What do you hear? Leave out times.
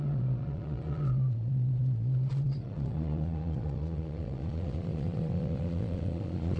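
Turbocharged Saab engine driven hard on a race track, heard from inside the car.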